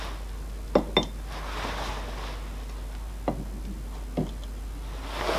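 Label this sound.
metal clinks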